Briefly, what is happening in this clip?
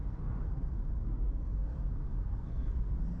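Steady road and engine noise heard inside a moving car's cabin, mostly a low rumble.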